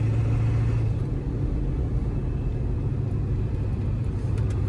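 A 1996 Ford F-350's 7.3-litre Power Stroke turbo-diesel V8 and its road noise while the truck is driven at speed: a steady low drone that eases slightly about a second in.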